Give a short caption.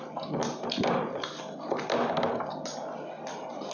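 Close-miked eating sounds: chewing and wet mouth smacks with scattered clicks, and occasional clinks of a spoon and dishes on metal sizzling plates.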